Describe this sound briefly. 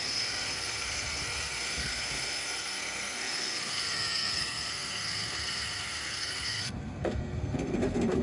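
Angle grinder with a knotted wire cup brush scouring a steel knife blade: a harsh steady hiss with a high whine.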